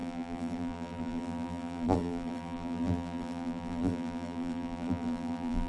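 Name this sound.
cleaver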